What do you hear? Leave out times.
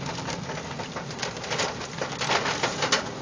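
Hail drumming on the car's roof and windshield, heard from inside the cabin as a dense patter of sharp hits.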